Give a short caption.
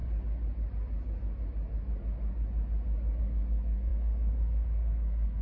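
Diesel engine running at idle.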